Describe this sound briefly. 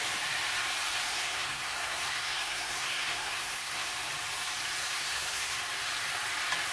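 Blanched chwinamul (aster greens) stir-frying in a nonstick wok with a steady sizzling hiss. A wooden spatula and chopsticks toss the greens, adding a few faint soft knocks.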